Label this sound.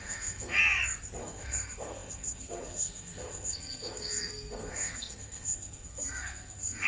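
bird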